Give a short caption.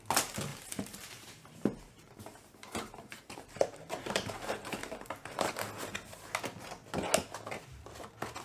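Foil trading-card pack wrappers crinkling and tearing as a hobby box is opened and a pack is ripped open.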